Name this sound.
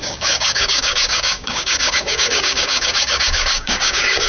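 file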